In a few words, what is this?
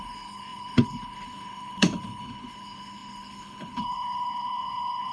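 audio oscillator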